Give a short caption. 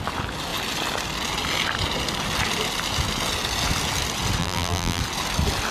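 Steady rolling noise of a baby stroller's and a toy pram's wheels on rough asphalt.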